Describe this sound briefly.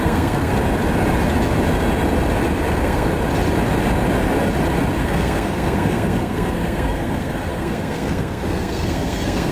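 Freight train of hopper cars rolling past, a steady rumble of wheels on rail with some clacking.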